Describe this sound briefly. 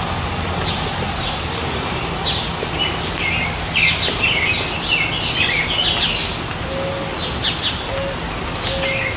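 Outdoor nature ambience: small birds chirping in scattered bursts over an insect's steady high-pitched trill.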